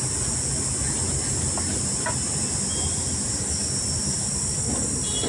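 Steady high hiss over a low hum, with one light click about two seconds in.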